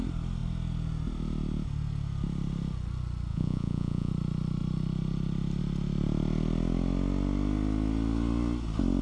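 KTM 125 Duke's single-cylinder four-stroke engine heard from the rider's helmet. It comes on and off the throttle in short bursts at low speed through a roundabout, then pulls away with a steadily rising note, broken once by a gear change near the end.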